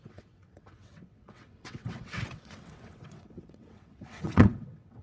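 Footsteps and small knocks, with one loud thump about four seconds in.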